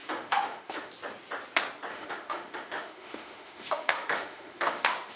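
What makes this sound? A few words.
table tennis ball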